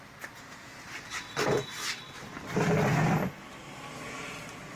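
A sharp knock, a lighter knock, then a brief muffled scuff: handling noise from moving an industrial sewing machine around.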